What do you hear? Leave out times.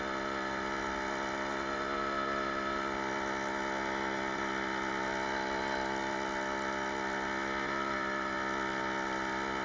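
Jawa 20 Pionýr moped's 50 cc single-cylinder two-stroke engine running at a steady, nearly constant pitch while cruising.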